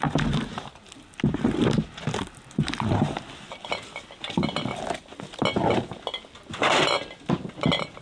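Kitchen dishes and utensils clinking and knocking against each other in a string of separate sharp clinks. About six and a half seconds in there is a longer clatter with a brief ringing.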